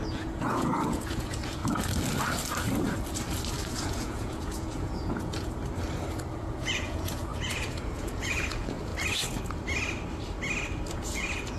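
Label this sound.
dog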